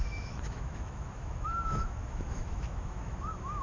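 A bird calling outdoors: a short, clear whistled note about two seconds in, then a wavering whistled note near the end, over a low rumble.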